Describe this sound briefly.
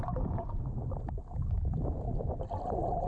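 Underwater sound from a camera held below the surface.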